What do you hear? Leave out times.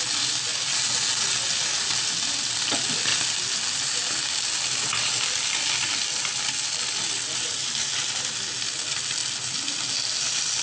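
Spice-coated fish pieces (bombil and surmai) shallow-frying in hot oil in a pan: a steady sizzle, with a few clicks from a metal spatula against the pan.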